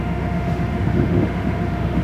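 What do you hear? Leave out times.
Narrowboat's diesel engine running steadily at cruising speed, a low even hum.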